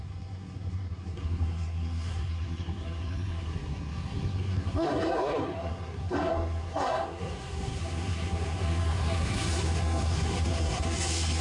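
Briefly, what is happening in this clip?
BNSF intermodal freight train approaching and passing.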